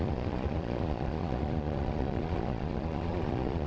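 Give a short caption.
Harley-Davidson V-twin motorcycle cruising at a steady road speed, heard through a bike-mounted action camera: a loud, constant rush of wind noise over the microphone with the engine running underneath, no change in pace.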